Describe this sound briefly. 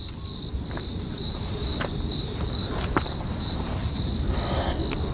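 An insect trilling steadily at one high pitch, with a few sharp clicks and a low rumble beneath it.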